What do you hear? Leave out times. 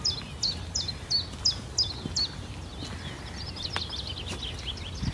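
A songbird singing outdoors.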